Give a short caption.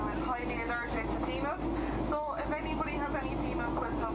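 Steady cabin drone of a Boeing 737-800 in flight, its CFM56-7B engine and the rushing airflow heard from a window seat beside the engine.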